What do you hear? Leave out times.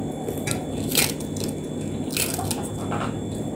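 Eating sounds: a handful of short, sharp crunches and clicks as crispy fried pig snout is bitten and chewed, over a steady low hum.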